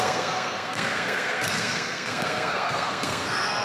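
A basketball bouncing a few times on a hardwood gym floor, sharp and irregularly spaced, with the echo of a large hall, over steady background voices.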